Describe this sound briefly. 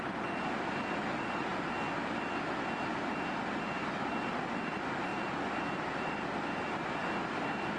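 Steady airliner cabin noise at cruise altitude, the even drone of engines and airflow, with a faint high beep repeating at even spacing throughout.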